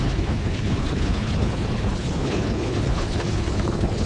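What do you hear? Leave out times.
A combine harvester running steadily, a low mechanical hum under a loud rushing of wind on the microphone.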